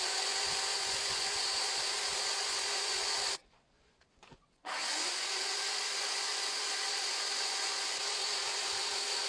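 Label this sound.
chainsaw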